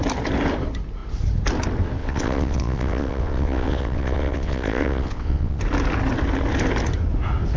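Mountain bike rolling fast down a packed-dirt trail: tyre noise with a heavy low rumble, and frequent clicks and rattles from the bike over bumps.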